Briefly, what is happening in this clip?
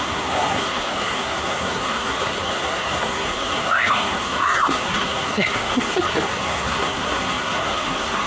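Shallow rocky creek babbling steadily over stones.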